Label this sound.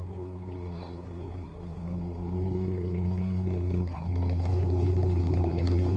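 car engine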